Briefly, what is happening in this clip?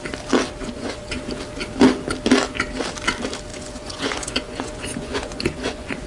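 Close-miked chewing of soft, sugar-coated bread: wet mouth clicks and smacks at an uneven pace.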